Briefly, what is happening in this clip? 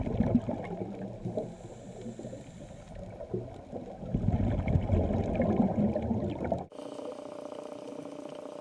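Muffled underwater sound of a scuba diver's regulator.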